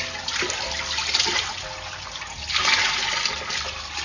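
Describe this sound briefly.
Kitchen tap running steadily, the stream splashing over hands and mushrooms being rinsed under it.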